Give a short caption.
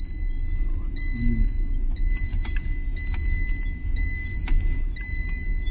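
Car driving, heard from inside the cabin: a loud, steady low rumble of engine and road.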